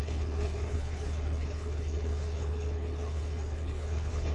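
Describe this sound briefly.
Steady low drone of a semi-truck's engine and road noise heard inside the cab while driving on the highway.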